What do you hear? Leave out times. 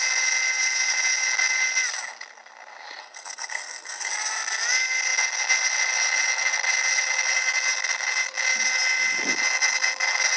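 Electric motor and propeller of a radio-controlled FPV plane whining steadily at several pitches.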